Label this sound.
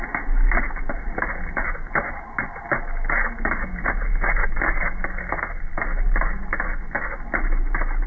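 butterfly wings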